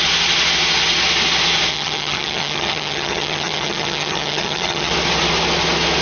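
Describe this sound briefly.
Band sawmill running and ripping a thick mahogany log into planks, with a steady loud whine and hiss over a motor hum.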